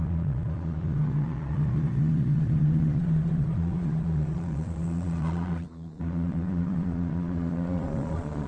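Car engine pulling steadily, heard from inside the cabin, with tyre and road noise. It drops out briefly about six seconds in, then picks up again with its pitch slowly rising as the car accelerates.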